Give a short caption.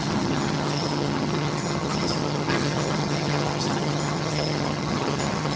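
Tissue-paper converting and packing line running: a steady, loud machinery din with a low hum.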